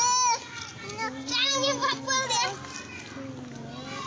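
Young children's voices: high-pitched talking and calls, a short burst about half a second in and a longer run of quick, rising and falling calls from about one and a half seconds to near three seconds.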